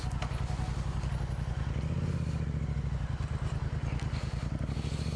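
Yamaha XSR700's parallel-twin engine running through its Yoshimura R77 exhaust, a steady, evenly pulsing exhaust note.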